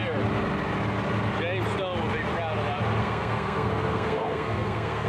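An engine running steadily at idle, a low droning hum, with voices calling over it a few times.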